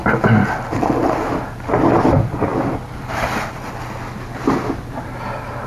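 Thin plastic bag being crumpled and rustled in the hands, in four short bursts.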